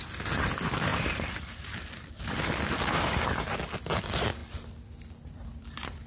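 A woven plastic sack rustling and crinkling as it is pulled, lifted and shaken out. It is loudest about halfway through and ends with a single sharp knock.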